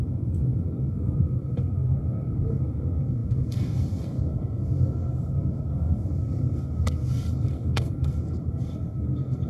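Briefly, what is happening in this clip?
Steady low rumble of engine and tyres heard inside a moving car.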